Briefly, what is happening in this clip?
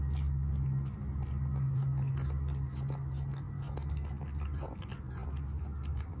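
Munchkin cat crunching and chewing dry kibble from a bowl, with quick irregular crunches close to the microphone. A low steady hum runs underneath.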